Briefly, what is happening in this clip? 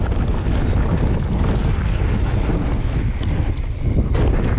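Mountain bike descending a dirt trail: wind rushing over the microphone, tyres rolling over dirt and rocks, and the bike rattling over bumps.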